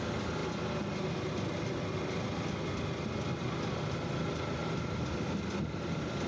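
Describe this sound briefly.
A motor vehicle's engine running steadily, with road noise and indistinct voices.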